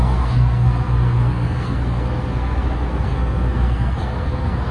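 Steady low hum of a car engine running, over a wash of outdoor traffic noise; the hum weakens about halfway through.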